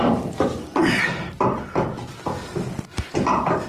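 Metal clunks and knocks from the rudder stock and its bolt flange, shifted by hand against the steel hull to line up the mounting pins. About one or two knocks a second, each dying away quickly, the first the loudest.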